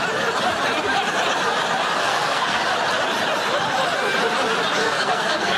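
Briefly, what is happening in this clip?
Studio audience laughing continuously.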